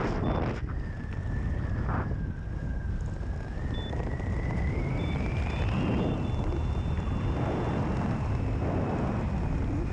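Wind rushing and buffeting over a helmet camera's microphone during parachute canopy flight and landing approach. Under it runs a thin steady tone that slowly rises in pitch about halfway through, then holds.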